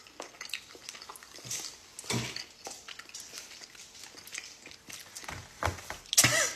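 Two people chewing jelly beans, with scattered soft mouth and table knocks, then a short vocal reaction about six and a half seconds in.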